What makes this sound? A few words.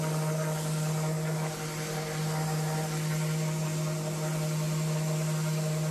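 orbital sander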